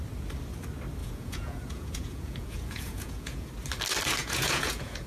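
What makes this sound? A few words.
plastic bag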